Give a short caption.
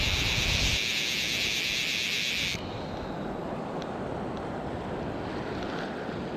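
Fly reel's ratchet buzzing in a string of short bursts.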